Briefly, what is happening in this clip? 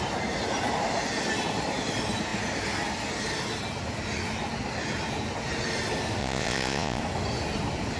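Intermodal freight train's container well cars rolling past: a steady rumble and clatter of steel wheels on the rails.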